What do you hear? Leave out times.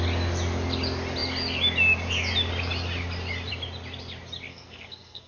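Birds chirping over a low steady hum, both fading out slowly to near silence.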